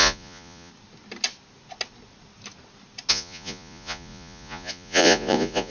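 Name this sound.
soldering iron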